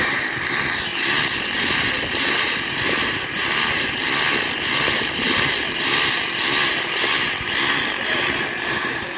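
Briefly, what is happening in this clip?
Corded electric drill running steadily as it bores into a concrete block, with a slow pulsing in the sound.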